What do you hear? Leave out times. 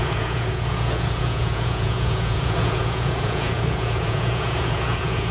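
A steady low motor hum with a few faint clicks.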